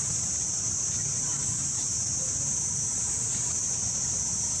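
Steady, high-pitched drone of insects, with a low, even rumble underneath.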